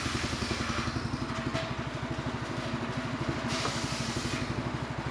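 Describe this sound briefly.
Homemade table circular saw ripping firewood logs lengthwise, over the steady running of the engine that drives it. Spells of hissing cutting noise come and go as the blade bites into the wood and the log is pushed through.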